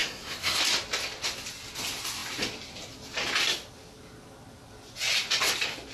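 Handling and rustling noises from someone moving things about off-camera: about four short bursts a second or two apart.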